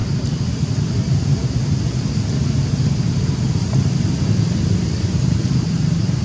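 Wind rumbling on the microphone: a steady, irregularly flickering low rumble with a faint hiss above it and no distinct events.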